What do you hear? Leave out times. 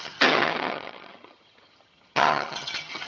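Gunfire and breaking glass during a shooting.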